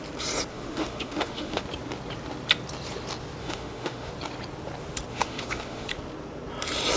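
A person biting and chewing a large cooked shrimp, with scattered crisp clicks and crunches throughout, growing louder and noisier near the end.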